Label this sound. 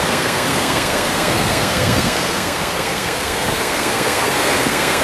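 waterfall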